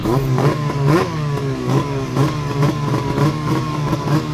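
A small vehicle engine running at a fast idle with quick throttle blips, roughly two a second, its pitch jumping up briefly and sagging back between them.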